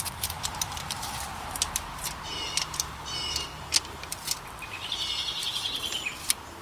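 Aluminum foil tape crinkling and ticking as it is handled and its backing is peeled, over a steady low hum. A small bird chirps in short runs, about halfway through and again later.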